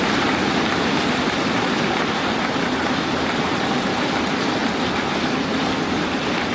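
A large crowd applauding: dense, steady clapping that holds at an even level.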